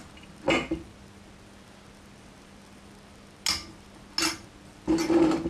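Metal spoon clinking and knocking against a swing-top glass jar while stirring sticky melted styrofoam, with one sharp knock about half a second in. Two more clinks follow, then a short clattering scrape as the jar is handled on the worktop, over a faint steady hum.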